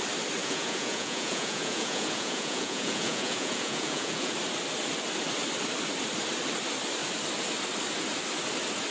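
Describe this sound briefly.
QSQ-2200 multi-blade circular stone saw cutting a stone block with cooling water pouring over the blades: a loud, steady, high-pitched rushing grind that does not let up.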